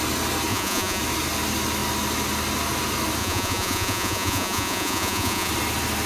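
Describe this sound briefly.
Large band sawmill running steadily as its blade saws through a big log on the carriage, with a constant high whine over a low machine hum.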